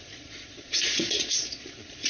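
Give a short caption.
Light, scattered clicks, taps and scrapes of plastic Hot Wheels track pieces being handled and moved on carpet.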